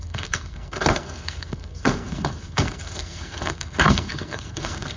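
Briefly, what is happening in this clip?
Taped cardboard packaging being torn and pulled apart by hand: crinkling and creasing, broken by a series of sharp rips.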